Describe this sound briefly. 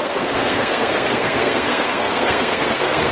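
Steady rain falling on shrubs and grass. Gusts of wind buffet the microphone now and then.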